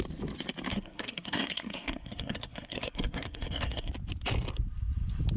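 Clear plastic bag of red soft-plastic fishing lures crinkling and crackling as hands pull lures out of it. The crackling stops about four seconds in, leaving a low rumble.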